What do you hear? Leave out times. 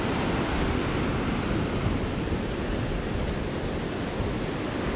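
Surf washing in and out over the sand in a steady rushing noise, with wind buffeting the microphone and adding a low rumble.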